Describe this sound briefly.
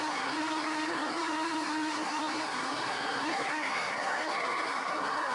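Distant outdoor airfield ambience.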